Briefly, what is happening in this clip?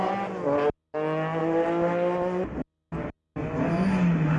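Rally car engines revving hard, the pitch climbing and dropping again and again as the cars change gear and brake through tight corners. Several short passes are joined by abrupt cuts.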